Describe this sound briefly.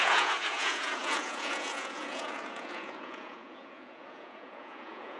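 F-16 Fighting Falcon jet flying a display pass.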